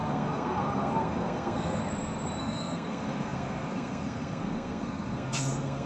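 Interior noise of a Solaris Urbino 18 III articulated city bus on the move: a steady mix of engine and road noise heard from a passenger seat, with a brief sharp click or hiss near the end.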